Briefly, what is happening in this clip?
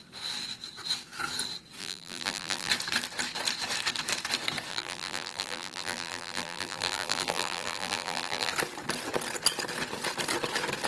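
Wire whisk beating instant coffee, sugar and hot water in a glass bowl.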